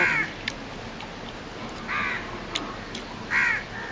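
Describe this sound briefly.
Crow cawing.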